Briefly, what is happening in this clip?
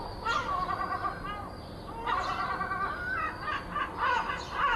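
Gulls calling.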